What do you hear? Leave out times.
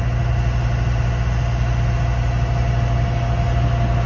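Water taxi's engine running steadily as the boat crosses the lake.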